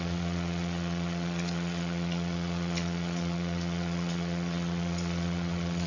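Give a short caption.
A steady mechanical hum with several fixed pitches under a low drone, unchanging throughout, with a few faint clicks from eating off plastic food containers with a fork.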